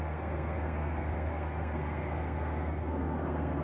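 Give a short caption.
Steady drone of a Boeing 737-800 in flight, heard from inside the cabin: engine and airflow noise with a deep hum.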